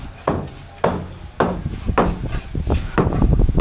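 Hammer blows on a building site: a steady series of sharp knocks about every half second, with a low rumble near the end.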